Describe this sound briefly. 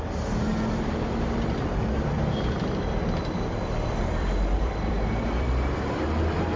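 Hong Kong double-decker electric tram with VVVF drive, heard from the upper deck, pulling away and running.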